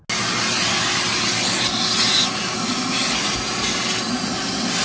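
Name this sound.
shop vacuum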